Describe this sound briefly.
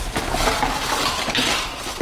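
Unpacking by hand: a small cardboard box opened and a part in a clear plastic bag pulled out and handled, with irregular rustling, crinkling and small knocks.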